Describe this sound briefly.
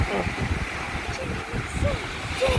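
Wind buffeting the microphone over the steady wash of ocean surf.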